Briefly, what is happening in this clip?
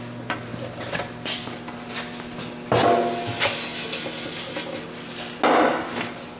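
Sheet-steel collection bin of a disintegrator being handled and set down.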